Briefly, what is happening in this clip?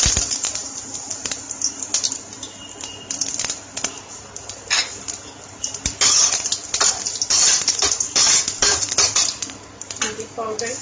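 Bay leaf and other whole spices for a tadka frying in hot oil in a kadhai.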